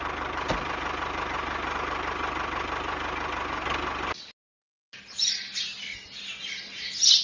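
The small motor of a model engine running steadily, driving a miniature rice mill through its belts, with a thin steady whine over a low hum; it stops dead at a cut about four seconds in. After a moment of silence, birds chirp in short, scattered calls.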